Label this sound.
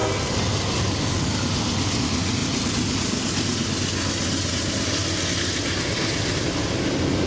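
freight train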